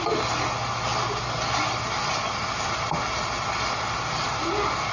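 Steady sizzle of food frying, with a wooden spoon stirring in a steel stockpot. The spoon knocks sharply against the pot twice, once just after the start and once about three seconds in.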